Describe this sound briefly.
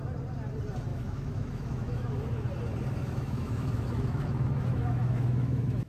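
People talking over a steady low hum, with more voices in the background.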